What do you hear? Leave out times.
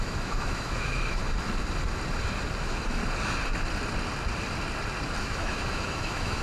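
Shallow trout-stream riffle.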